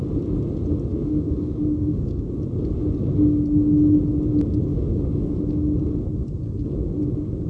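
A deep, steady rumble with a faint humming tone at one pitch that comes and goes, swelling about halfway through.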